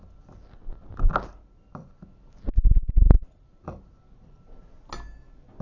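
Kitchen knife slicing shallots on a wooden cutting board, a few separate knife strikes. About three seconds in, a loud heavy thump lasting under a second is the loudest sound.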